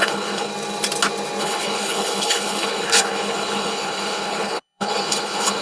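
Steady mechanical hum of workshop equipment with several fixed tones, with one sharp tap about a second in. The sound drops out for a split second near the five-second mark.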